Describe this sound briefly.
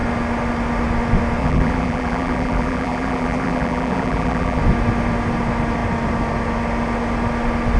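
A steady electrical or fan-like hum, with wind gusting against the microphone in uneven low rumbles.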